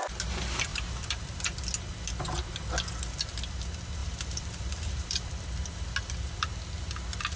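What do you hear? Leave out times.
Butter boiling in a small aluminum pot, giving faint, irregular pops and crackles as its water cooks off, over a low steady hum. The popping goes on until the water is gone and the clarified butter is done.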